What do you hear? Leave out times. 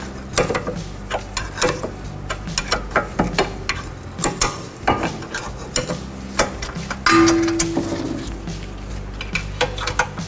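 A 15 mm wrench working the rear brake caliper bracket bolts: a long, uneven run of small metal clicks.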